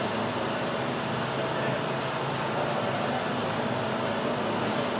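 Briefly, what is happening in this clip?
Steady, loud machinery noise of a running sawdust-fired biomass steam boiler plant: a dense constant noise with a low hum underneath and no breaks or impacts.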